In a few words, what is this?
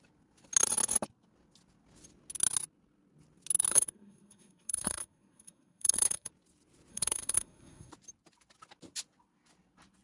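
pin in sand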